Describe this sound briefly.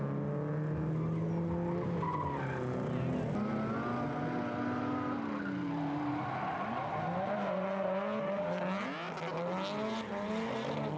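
Several Nissan S-chassis drift cars in a tandem drift, their engines revving up and down over and across each other, with tyres squealing and skidding.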